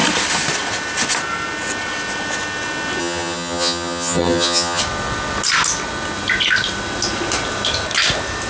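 Bathwater in a full tub sloshing and dripping in a few short splashes as someone shifts in the bath, the loudest near the middle and near the end, over a faint steady hum.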